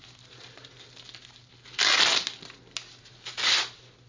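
Hook-and-loop (Velcro) band of a knockoff CAT tourniquet being ripped open, in two short rasping pulls about halfway through and near the end, with a small click between them.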